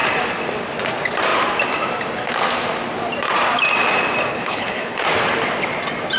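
Badminton play: scattered sharp racket-on-shuttlecock hits and short high squeaks of court shoes, irregularly spaced, with a brief stronger squeak about two-thirds of the way through.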